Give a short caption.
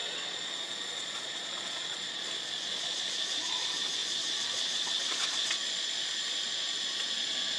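Steady, high-pitched insect chorus droning without a break.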